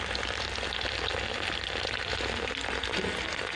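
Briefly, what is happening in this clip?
Homemade battery-powered DC-motor water pump running, its outlet stream pouring and splashing into a puddle of water: a dense, steady crackling spatter.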